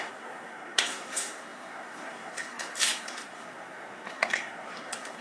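Small handling noises as face cream is taken from its jar and applied by hand: about six light taps and clicks spread through, with soft squishy touches, over a faint steady room hum.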